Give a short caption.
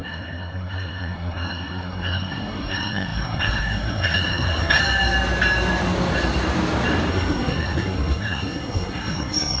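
Metrolink commuter train running into the station with its bilevel cab car leading: a rumble that builds as it approaches.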